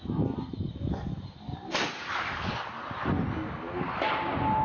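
A suppressed sniper rifle fires one shot about two seconds in: a sharp crack that echoes and dies away over about a second. A second sharp crack comes near the end, followed by a steady ringing tone.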